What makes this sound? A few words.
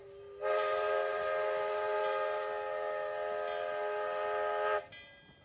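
locomotive bell and whistle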